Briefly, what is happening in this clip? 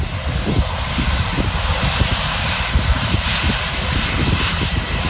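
Airliner engines running.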